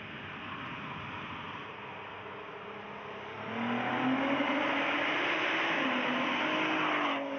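Supercharged VW Golf V R32's 3.2-litre VR6 accelerating hard as it passes, getting much louder about three seconds in, with a thin high supercharger whine climbing with the revs. There is a brief gap near the end, at a gear change, before it pulls on.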